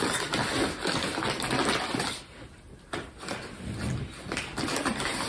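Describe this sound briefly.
Paper and wrapper rustling as fast-food sandwiches and a paper takeout bag are handled.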